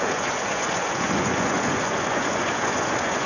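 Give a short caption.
Heavy rain pouring down onto a flooded street: a loud, steady, dense hiss.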